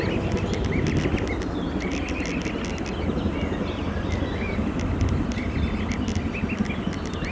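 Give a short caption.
Mute swan cygnets peeping: many short, high cheeps in quick runs over a low steady rumble.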